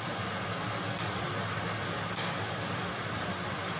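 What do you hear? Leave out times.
Scallops searing in hot fat in a frying pan: a steady sizzle, with a few sharp clicks of a metal utensil against the pan as the scallops are moved.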